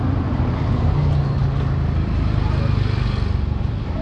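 A motor vehicle's engine running on the street close by, a low rumble that builds about a second in and eases off near the end, as of a vehicle passing.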